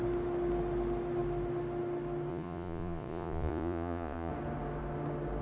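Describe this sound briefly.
Dark ambient drone soundtrack.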